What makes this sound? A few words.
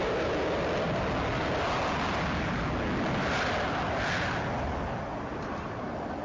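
jet aircraft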